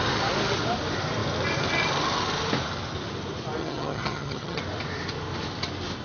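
Steady busy-street noise with background voices. In the second half come several light slaps as a round of roti dough is patted between the palms.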